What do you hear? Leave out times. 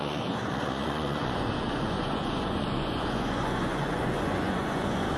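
Gas torch burner running with a steady rushing hiss as its flame plays on a melted plastic charger.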